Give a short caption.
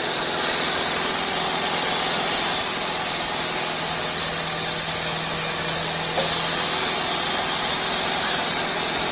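Industrial sawmill headrig running steadily as it mills a rosewood log on the carriage: a dense high hiss with a steady low hum underneath.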